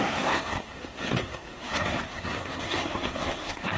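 Camping gear being handled: scattered rustles and a few light knocks, the sharpest about a second in and again near the end.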